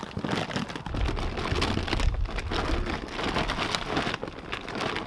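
Large plastic shopping bag crinkling and rustling as it is tipped over, with compost sliding and pattering out onto a plastic tarp: a continuous crackling rustle that stops suddenly near the end.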